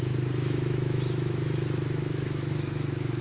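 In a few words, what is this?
engine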